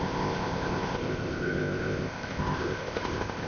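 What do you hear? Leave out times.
Kawasaki Ninja ZX-10R's inline-four engine running at steady revs while the bike climbs a hill road.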